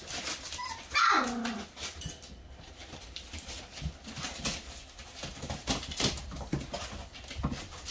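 Young puppies playing on newspaper: one loud yelp about a second in that drops sharply in pitch, and a fainter yelp near the end. Throughout, paws scratch and rustle the paper.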